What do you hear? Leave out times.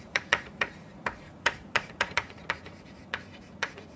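Chalk writing on a blackboard.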